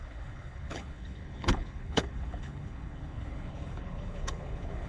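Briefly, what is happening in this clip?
Fiat Panda II driver's door being opened.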